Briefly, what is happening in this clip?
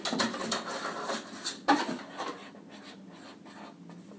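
Felt-tip marker strokes scratching and ticking on paper.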